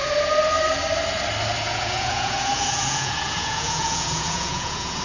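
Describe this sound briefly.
Meitetsu 3100 series electric train accelerating away from a station: its traction inverter and motors whine in several tones that rise steadily in pitch, over the rumble of wheels on rail.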